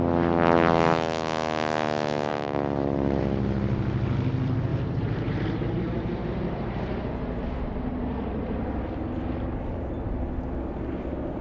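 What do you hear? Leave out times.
Aircraft flypast.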